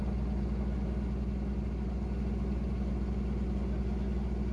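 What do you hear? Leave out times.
Fishing trawler's engine running, a loud steady low drone with a constant hum that does not change pitch.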